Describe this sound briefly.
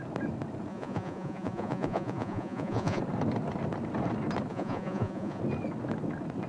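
Game-drive vehicle driving along a rough dirt track.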